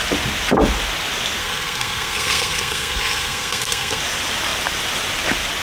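A sawn timber board set down on a wooden frame, giving a single dull knock about half a second in, followed by a few faint clicks and taps.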